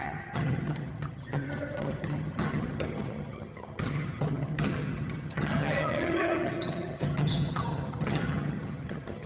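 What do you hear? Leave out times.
Basketball bouncing again and again on a hardwood gym floor, with voices calling out during play.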